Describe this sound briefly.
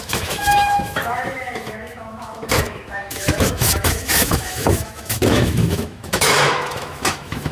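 Cardboard boxes being bumped, pushed and scraped with a string of irregular thumps and knocks as a person squeezes through a tight gap between them on wire-decked storage shelving.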